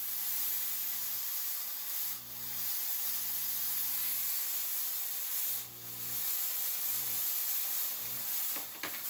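American DJ Fog Fury Jet fog machine firing a vertical jet of fog: a loud, steady hiss over a low hum, with brief dips about two and a half and six seconds in, stopping near the end.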